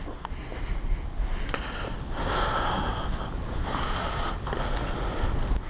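Sheep snuffling and sniffing right at the microphone in two breathy bouts, over rustling and handling rumble, with one sharp knock near the end.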